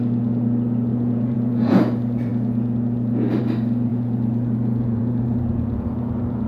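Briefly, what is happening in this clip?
Steady electrical hum of reef aquarium pumps and equipment, with a few sharp clicks.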